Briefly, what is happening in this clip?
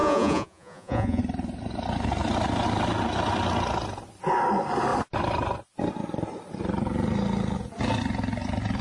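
Lion growls and roars, nearly continuous, broken by several abrupt short gaps.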